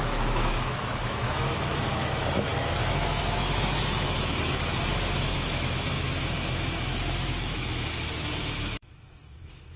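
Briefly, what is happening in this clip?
Loaded GMC C8500 tandem-axle dump truck driving slowly past at close range: engine running with tyres rolling on a dirt track.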